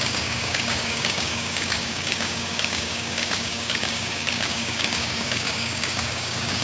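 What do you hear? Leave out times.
Baum 714 Ultrafold air-feed paper folder running with its air pump on: a steady machine hum and air hiss, with faint fast ticking as sheets feed through the folding rollers.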